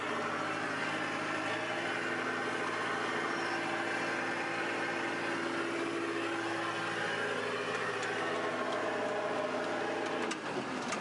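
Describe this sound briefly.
John Deere tractor engine running steadily.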